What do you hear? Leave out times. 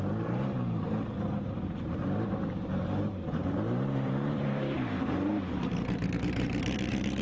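Porsche 550 Spyder's 1500cc four-cam flat-four engine accelerating hard through the gears. The revs climb and fall several times.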